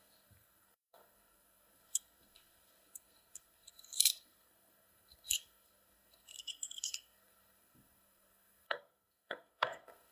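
Light metallic clicks and clinks as an old metal folding knife is handled, followed near the end by three knocks as it is set down on a wooden table.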